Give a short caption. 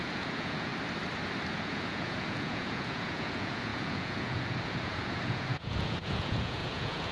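Heavy rain falling, a steady even hiss.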